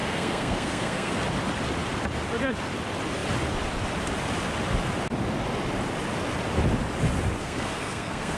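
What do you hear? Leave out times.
Rushing whitewater of a river rapid, a steady roar of water with wind buffeting the microphone.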